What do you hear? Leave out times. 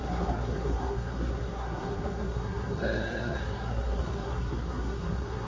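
ABB N5 light-rail car's electric traction motors whining, the pitch climbing steadily as the car accelerates, over a steady rumble of the running gear on the rails.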